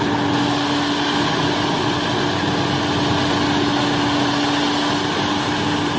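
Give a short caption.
Eschlböck Biber 92 wood chipper running steadily while chipping brush and logs: an even machine drone with a constant hum.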